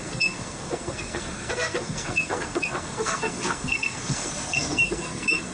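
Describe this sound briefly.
A marker pen writing on a whiteboard: many short, uneven squeaks and scrapes as each letter is stroked out.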